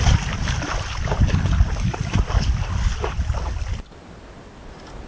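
Wind buffeting the microphone over water splashing as a live decoy duck bathes on the pond. About four seconds in it cuts off suddenly to a much quieter outdoor hush.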